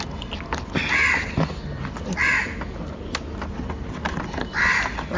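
Crows cawing, three harsh calls spaced about a second or more apart, over scattered small clicks from a plastic bulb holder being twisted out of the headlamp housing.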